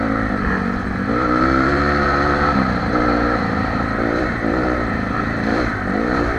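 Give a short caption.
A Honda CRF150R dirt bike's single-cylinder four-stroke engine being ridden along a trail, its revs rising and falling again and again as the rider accelerates and eases off.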